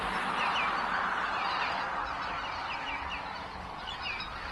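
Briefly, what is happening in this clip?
A large flock of wild geese calling in flight: many short honks overlapping throughout.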